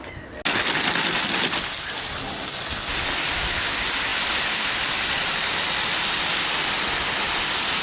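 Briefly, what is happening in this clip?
Water spraying from a garden hose onto a teak grating, rinsing off the oxalic acid wood cleaner.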